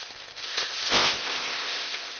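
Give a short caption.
Armfuls of dry leaf litter and twigs dropped onto a tarpaulin-covered shelter, landing in a pattering rush like rain.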